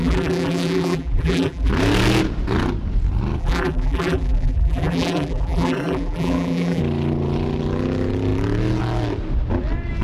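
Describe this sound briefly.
Monster truck engine revving hard and repeatedly rising and falling in pitch as the truck turns in circles on dirt. Sharp cracks and clatter are scattered all through it.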